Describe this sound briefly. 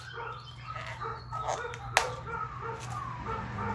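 Cauliflower florets being snapped off the head by hand.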